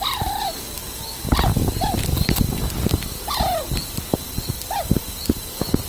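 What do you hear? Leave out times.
Eurasian magpie calling in irregular bursts: harsh rasping chatter mixed with squeaky sliding notes, the sound of a tame young bird pestering and begging.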